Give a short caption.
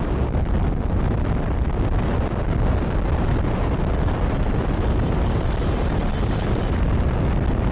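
Loud, steady wind buffeting on the microphone of a phone filming from a moving motorcycle, mixed with motorcycle engine and road noise.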